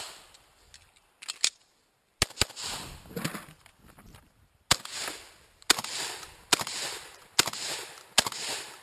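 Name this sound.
gunshots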